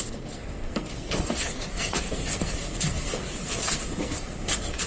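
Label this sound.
eating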